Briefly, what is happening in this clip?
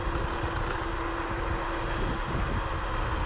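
Bluetran Lightning 72V electric scooter being ridden.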